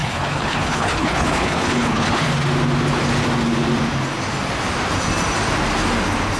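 City street traffic noise, with a vehicle engine's low steady hum that is strongest in the middle and fades after about four seconds.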